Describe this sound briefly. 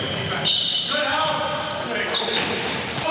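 A basketball bouncing on a gym floor amid players' shouts and calls, echoing in a large hall.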